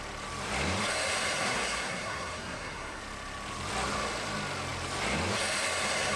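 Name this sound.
car engine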